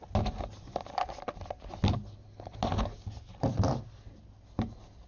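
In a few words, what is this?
plastic wrap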